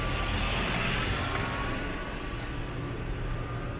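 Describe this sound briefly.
City street traffic.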